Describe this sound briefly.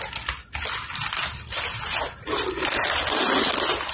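Green masking tape being pulled off the roll and torn in short rasping strips, mixed with crumpled newspaper crinkling as it is pressed and taped down, in irregular bursts with short pauses.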